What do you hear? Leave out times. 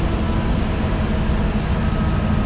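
A long consist of BNSF diesel-electric locomotives rolling slowly past, their engines running with a low steady rumble and several engine tones that shift in pitch. A few sharp clanks are scattered through.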